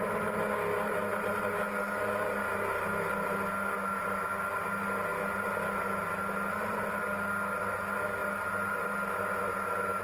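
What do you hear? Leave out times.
Electric motors and propellers of a multirotor drone whining steadily at close range.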